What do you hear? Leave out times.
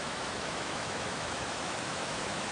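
Fast mountain stream rushing over rocks and small cascades: a steady, dense sound of whitewater.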